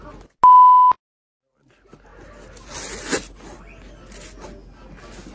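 A loud, steady half-second beep edited in over a word, followed by about a second of dead silence. Then scraping and peeling sounds as a glued thin rubber half sole is pulled back off the leather sole of a shoe, loudest about three seconds in.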